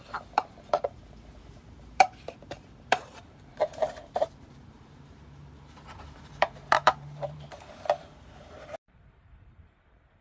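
Plastic clicks and knocks as a portable plastic toothbrush case is handled and its parts taken apart and fitted together: about a dozen sharp clicks in irregular clusters, stopping abruptly about eight and a half seconds in.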